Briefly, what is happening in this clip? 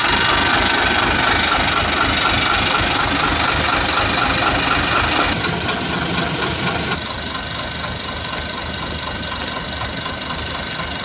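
Mitsubishi Fuso dump truck's diesel engine running, the sound changing across a few edits.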